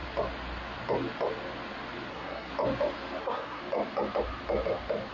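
Pen writing on a board: a string of short, faint scratches and taps, one stroke after another with small gaps.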